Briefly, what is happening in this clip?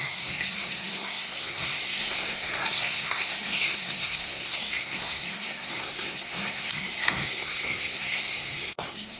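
Marinated fish pieces deep-frying in hot oil in an aluminium kadai, a steady sizzle, with the steel spoon now and then clinking against the pan as the pieces are turned.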